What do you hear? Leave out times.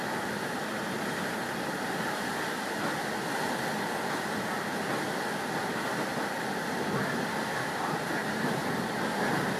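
Train running along the track, heard from inside the leading car.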